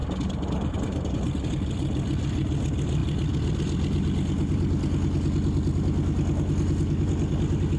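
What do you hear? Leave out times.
A Mitsubishi A6M Zero's radial engine runs at low power with the propeller turning as the fighter taxis, a steady hum.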